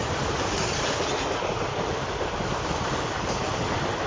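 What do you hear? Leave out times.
Passenger train coaches rolling past at speed: a steady, loud rush of wheel and rail noise.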